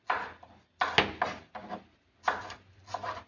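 Chef's knife slicing shallots on a wooden cutting board, each stroke ending in a short knock of the blade on the board, at an uneven pace of about two to three cuts a second.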